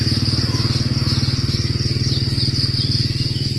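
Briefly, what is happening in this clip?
Rural outdoor ambience.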